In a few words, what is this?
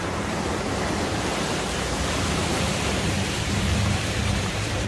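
van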